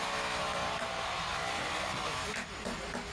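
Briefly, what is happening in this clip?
Wooden mallet striking a wood-carving chisel as it cuts into a large wooden sculpture.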